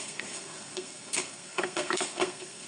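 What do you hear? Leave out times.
Scissors cutting through a clear plastic blister pack: a string of irregular sharp snips and plastic clicks.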